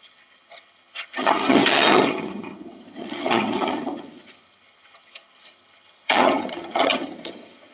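Five heavy thuds a second or so apart, each with a short, low ringing decay; the loudest comes about one and a half seconds in.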